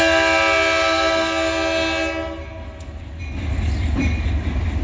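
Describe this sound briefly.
Air horn of a Delaware-Lackawanna ALCO Century diesel locomotive sounding the grade-crossing signal: long, long, short, long, each blast a chord of several notes.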